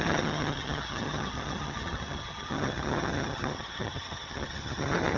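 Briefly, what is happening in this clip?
Toy RC snowmobile's small electric motor running as it drives on its wheeled skis along concrete, under heavy buffeting noise across the microphone.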